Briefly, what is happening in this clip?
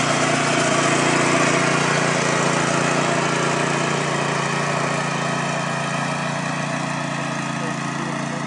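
Barber Sand Man walk-behind sand cleaner's engine running steadily as the machine works through bunker sand.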